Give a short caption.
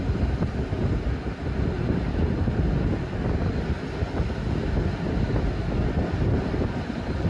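Passenger carriage running on the rails, with a steady rumble and clatter of wheels on track.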